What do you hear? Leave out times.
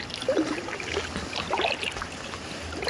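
Kayak paddle strokes on calm lake water.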